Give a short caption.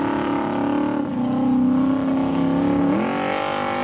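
Formula Offroad tube buggy's engine revving hard as it climbs a loose sand hill, paddle tyres churning sand. The revs rise and fall repeatedly.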